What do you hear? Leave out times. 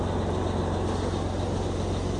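Scania 111 truck's diesel engine, fitted with Scania 113 mechanicals, idling steadily.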